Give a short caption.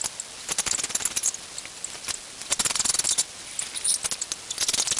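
Strands of 2.5 mm fine chair cane being pulled through the woven cane seat.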